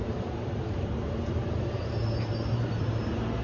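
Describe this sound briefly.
JR E353 series limited-express electric train pulling away from the platform. A steady low hum from its motors and equipment runs throughout.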